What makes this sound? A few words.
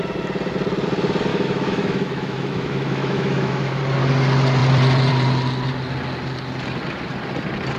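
truck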